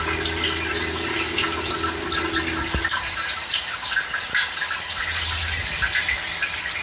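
Saltwater aquarium water dripping and trickling: irregular small plops and ticks, over a faint low hum that stops about two and a half seconds in.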